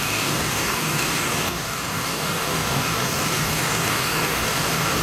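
Motorhome's engine idling with a steady low hum. The level drops slightly about one and a half seconds in.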